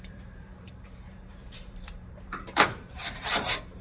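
Gloved hand handling a pig lung on a plastic cutting board while dissecting away the aorta: a sudden short rubbing scrape about two and a half seconds in, then a longer rustling rub about a second later, over a steady low hum.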